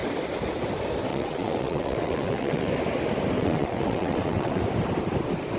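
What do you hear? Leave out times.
Steady rushing of surf breaking on a sandy beach, mixed with wind buffeting the phone's microphone.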